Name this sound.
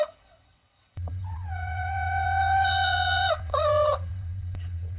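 rooster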